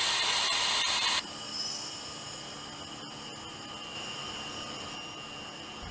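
Loud hiss of compressed air for about a second and a half as the pneumatic door control of a large industrial autoclave is worked. It cuts off sharply, and a steady machine hum with a faint high whine follows while the heavy door swings shut.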